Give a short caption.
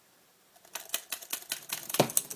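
Wire balloon whisk beating a thin batter in a plastic mixing bowl.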